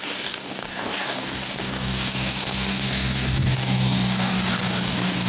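A motor vehicle's engine hum that builds, peaks in the middle with a rushing hiss, and eases off, with footsteps on a wet dirt trail.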